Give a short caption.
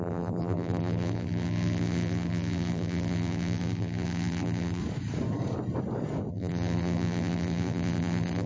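Motorcycle engine running steadily under way, with a constant rush of wind and road noise over it.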